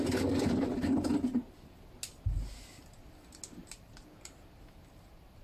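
Small plastic toys being handled on a tiled tabletop: a rustling scrape for about a second and a half, a dull knock, then a few small, faint plastic clicks as a toy is turned over in the hands.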